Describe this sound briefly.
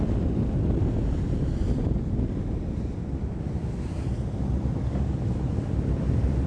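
Wind buffeting the microphone aboard a motor cruiser under way, over a steady low rumble of its engine and the rush of water along the hull.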